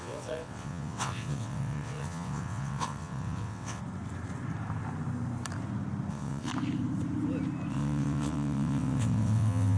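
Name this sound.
baseball practice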